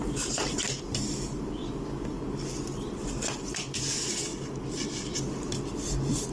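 Tarot cards being drawn from the deck and laid down on a table: faint sliding and rustling of the cards, with two pairs of sharp card snaps about three seconds apart.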